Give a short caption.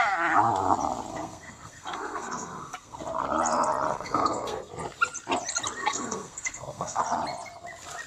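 Spotted hyena calling out under attack by African wild dogs.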